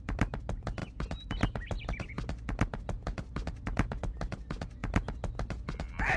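Hoof clip-clop, a quick, even run of sharp clicks, for an ox pulling a cart, with a pitched voice-like call coming in near the end.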